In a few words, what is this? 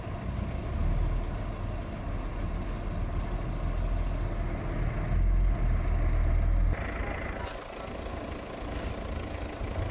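dump truck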